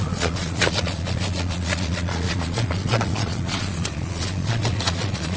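Microfiber wash mitt rubbing and scrubbing a soapy alloy wheel, with scattered short scrapes and clicks, over a steady low hum.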